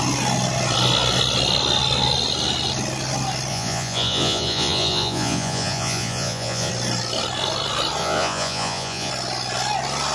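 Diesel tractor engines running steadily under load: an orange Fiat 480 tractor pulling on a Belarus tractor whose loaded trailer is stuck in mud. A high hiss comes and goes about every couple of seconds, and the engine note shifts near the end.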